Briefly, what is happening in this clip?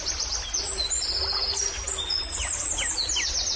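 Birds singing over steadily running stream water.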